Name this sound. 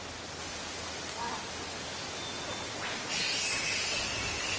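camera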